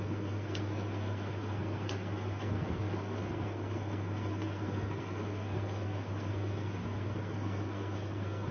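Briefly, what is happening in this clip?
Steady low hum with an even hiss of room noise, like a fan or motor running, and a couple of faint ticks.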